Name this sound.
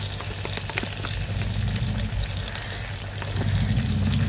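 frying food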